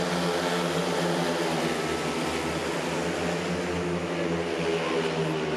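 Four speedway bikes' 500 cc single-cylinder methanol-fuelled engines running flat out together while racing through a bend, a steady blended drone of several engines whose pitch wavers slightly.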